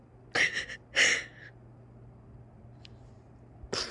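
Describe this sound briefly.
A woman crying without words.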